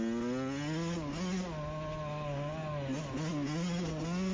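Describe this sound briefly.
Suzuki RM85's small two-stroke single-cylinder engine under way.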